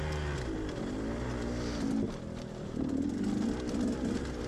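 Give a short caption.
Dirt bike engine revving up and down as the bike is ridden along a rocky trail, its pitch rising and falling constantly.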